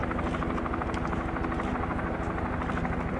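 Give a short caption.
The four Wright R-1820 Cyclone nine-cylinder radial engines of a B-17G Flying Fortress droning in flight: a steady, deep engine note with a fast, even throb.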